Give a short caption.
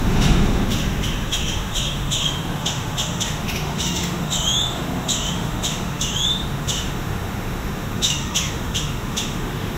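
A bird chirping rapidly.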